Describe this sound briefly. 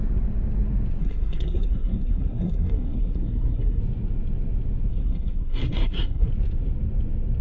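Road noise inside a car cruising on a highway: a loud, steady low rumble of tyres, engine and wind.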